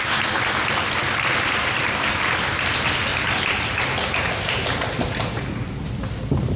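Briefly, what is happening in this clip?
Audience applauding.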